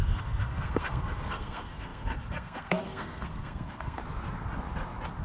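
A dog panting, with a low rumble underneath and scattered faint ticks; one sharp click about three seconds in.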